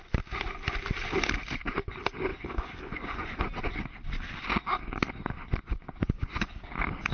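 Handling noise on a GoPro Hero 3 camera as a puppy plays with it: many quick clicks, knocks and scrapes against the camera case, with grass brushing over it.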